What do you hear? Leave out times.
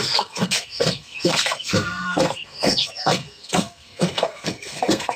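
Metal spoons scraping and clinking in a metal pot while shredded tagbak pith is mixed by hand, in quick irregular strokes.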